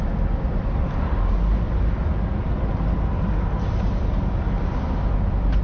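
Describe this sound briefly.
Scania R500 truck on the move: a steady, deep drone of the diesel engine and road noise, dipping and swelling in loudness several times as the load on the engine changes.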